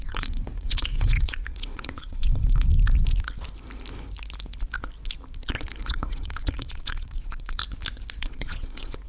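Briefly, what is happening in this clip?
Close-miked ASMR mouth sounds: a steady run of rapid wet clicks and smacks.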